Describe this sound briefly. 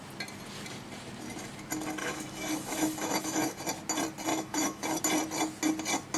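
Rapid, irregular clinking and tapping of a collodion-coated plate's corner against the glass mouth of a collodion bottle, as the excess is drained back in with the plate rocked.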